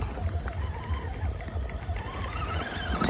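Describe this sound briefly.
Electric motors and gearboxes of small RC crawler trucks whining as they drive over rough ground, with tyres and chassis scraping and knocking.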